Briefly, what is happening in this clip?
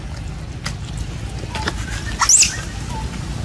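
Macaque monkeys squealing.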